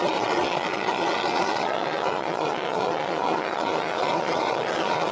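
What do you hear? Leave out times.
Hand-held MAPP gas torch burning with a steady, loud rushing roar as its flame is played over freshly poured bilge tar to melt it smooth.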